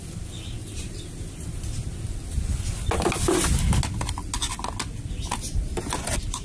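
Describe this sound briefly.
Irregular metal clicks, scrapes and knocks of a screwdriver working at a lock that is stuck fast, with a few louder knocks.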